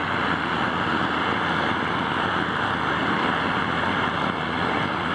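Pressurized kerosene torch (Power Flame weed burner) running at full flame: a loud, steady rush of the burner jet, with a faint steady high tone riding on it.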